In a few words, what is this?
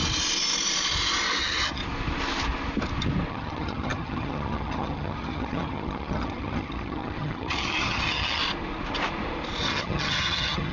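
wood lathe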